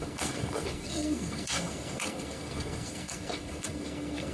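Drill rifle being handled in an exhibition drill routine: a run of sharp, separate clacks from hands slapping and catching the rifle. The two loudest come about one and a half seconds in, half a second apart.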